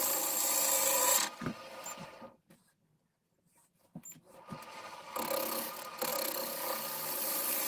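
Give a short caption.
A turning gouge cutting a dense hardwood bowl blank spinning on a wood lathe: a steady rough scraping hiss. It breaks off briefly several times.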